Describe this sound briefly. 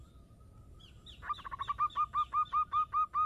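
Female zebra dove (perkutut) lure call in the rapid 'nutut ngerot' style.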